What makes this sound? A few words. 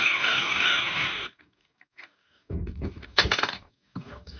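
power drill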